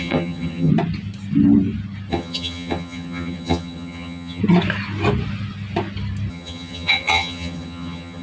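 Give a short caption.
A metal spoon clinking against a glass bowl and baking dish as boiled fusilli pasta is scooped out and spread, in irregular sharp clinks, a handful of them louder.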